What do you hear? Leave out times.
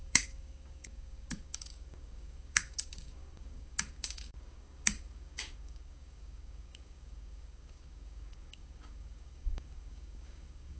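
Hobby nippers snipping plated plastic model-kit parts off the runner.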